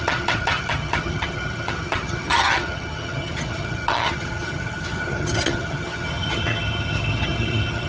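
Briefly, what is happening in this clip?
Steel serving spoon and stainless steel plates clinking, knocking and scraping against a large steel vessel and counter as biryani is dished out. The clatter comes irregularly, over a steady low hum.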